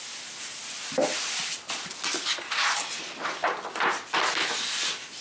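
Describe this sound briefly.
Cloth rag wiping honing oil off a plastic honing film on a granite surface plate, a steady hissing rub.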